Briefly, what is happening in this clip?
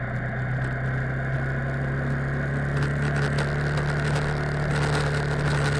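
KTM 990 Supermoto R's LC8 V-twin engine running while the bike is ridden.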